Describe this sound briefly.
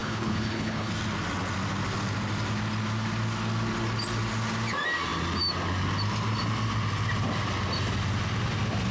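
Heavy diesel engine of earthmoving machinery running, its low note shifting in steps as the engine speed changes.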